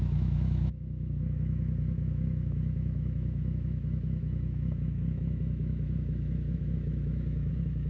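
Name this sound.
motorcycle exhaust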